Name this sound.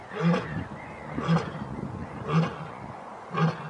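lion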